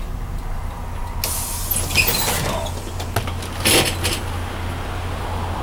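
1995 Hino Rainbow city bus's diesel engine running low and steady. About one and a half seconds in comes a hiss of compressed air from the bus's pneumatics lasting about a second, then a sharp click and a second short burst of air hiss.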